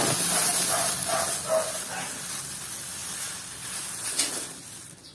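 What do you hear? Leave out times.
A young tabby kitten mewing in short, repeated high cries.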